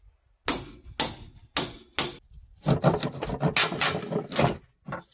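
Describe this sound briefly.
Hammer and pry bar working old wooden floorboards loose.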